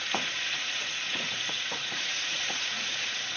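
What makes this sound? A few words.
frying food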